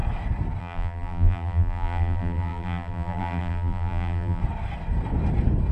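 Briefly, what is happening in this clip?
Wind buffeting the camera microphone: a low, uneven rumble that swells and dips.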